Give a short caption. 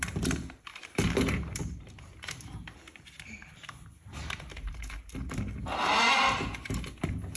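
Cockatoos' beaks clicking, tapping and knocking on a hollow plastic ball toy, an irregular run of small taps and rattles.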